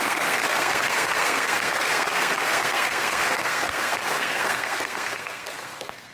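Audience applauding at the end of a speech, fading away over the last two seconds or so.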